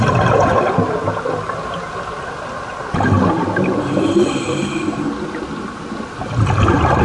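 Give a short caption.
Scuba diver breathing through a regulator underwater.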